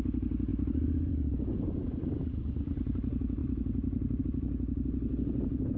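Triumph Scrambler 900's 900 cc parallel-twin engine running steadily at low speed as the motorcycle rolls along a gravel track, with an even pulsing exhaust note.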